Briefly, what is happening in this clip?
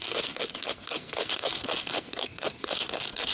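A ferro rod being struck again and again to throw sparks onto a bed of wood shavings.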